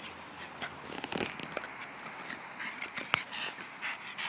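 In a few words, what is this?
dog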